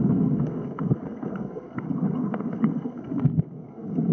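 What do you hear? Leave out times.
Water moving against an underwater camera while snorkeling: a rough, low rumbling gurgle.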